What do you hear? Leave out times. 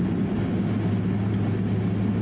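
Cabin noise of a Boeing 767-300 taxiing, its jet engines at low taxi power: a steady low hum and rumble that holds an even level throughout.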